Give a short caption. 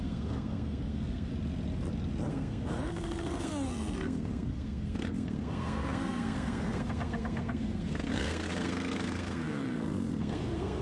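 A group of motorcycles idling together at a stop, with riders blipping their throttles.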